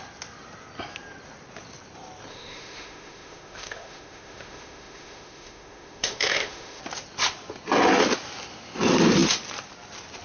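Leafy kaca piring (gardenia) branches being handled and pushed aside, rustling in a few short bursts in the second half, the loudest about two-thirds of the way in, after a stretch of faint clicks.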